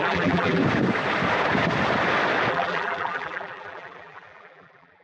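Spring water running and splashing at a holy well, a steady rushing sound that fades away over the last two or three seconds.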